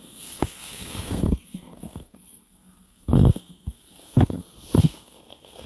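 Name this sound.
footsteps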